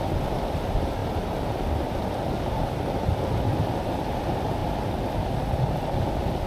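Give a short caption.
Very heavy tropical rain pouring steadily onto a flooded street and drumming on an umbrella overhead, a constant loud rush.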